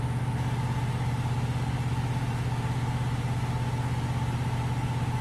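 A steady low machine hum with a thinner, higher steady tone above it, unchanging throughout.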